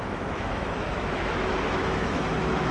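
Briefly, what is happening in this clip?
Street traffic: cars driving past in a steady stream, engine hum and tyre noise swelling and fading as vehicles go by.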